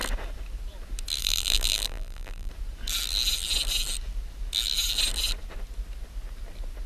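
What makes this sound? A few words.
fishing reel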